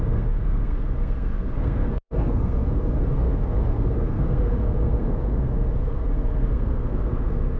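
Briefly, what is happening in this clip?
Steady road and engine noise inside a moving Suzuki Alto at cruising speed: a low tyre rumble with an even engine drone.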